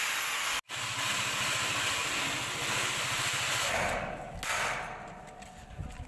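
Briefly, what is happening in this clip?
Electric drill boring through galvanized sheet steel into a GI pipe: a steady, harsh, hiss-like grinding.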